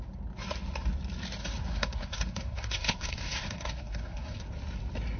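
Crispy taco shells crunching and paper wrappers crinkling in short, irregular crackles as people eat, over a low steady rumble inside a car.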